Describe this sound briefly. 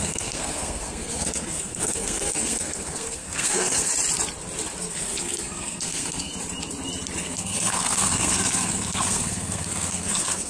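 Water jet from a hose spraying over tractors, a steady crackling spatter and hiss of water striking the metal bodywork and wet ground.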